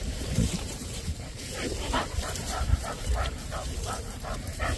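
Dog panting in short, even breaths, about three a second.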